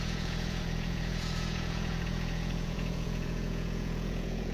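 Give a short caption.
John Deere 1025R sub-compact tractor's three-cylinder diesel engine running at a steady idle.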